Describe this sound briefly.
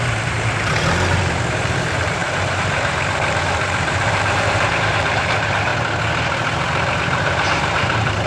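Off-road Nissan Patrol's diesel engine pulling through snow, revs climbing in several rises.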